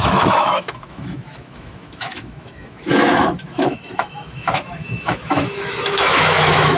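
Handling noise from the CRT TV's circuit board being turned over and moved: three bursts of rustling and scraping with several sharp clicks and knocks in between.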